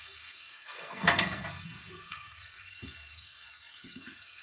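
Diced potatoes and poi stalks frying in oil in a wok: a steady sizzle with small scattered pops, and one brief louder clatter about a second in.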